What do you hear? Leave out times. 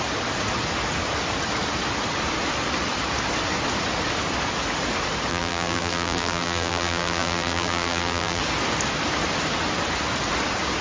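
Steady rain falling.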